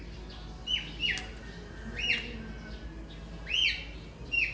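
A small bird chirping: short down-slurred notes about a second apart, quickening into a quick run of chirps near the end.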